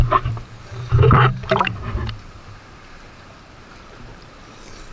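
Sea water sloshing and splashing against a camera bobbing at the water's surface, in rough bursts over the first two seconds, loudest a little over a second in, then settling to faint lapping.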